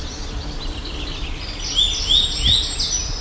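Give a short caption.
Birds singing outdoors.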